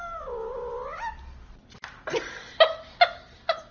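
A cat's long drawn-out meow that slides down in pitch and back up, lasting about a second and a half. After a short gap come four short, sharp cries about half a second apart, louder than the meow.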